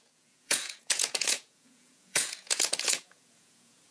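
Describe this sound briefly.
Spring pump-action BB gun, built like a pump shotgun, fired repeatedly at close range.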